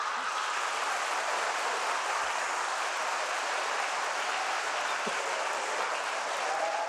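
Live studio audience applauding steadily, with the clapping easing off just before the end.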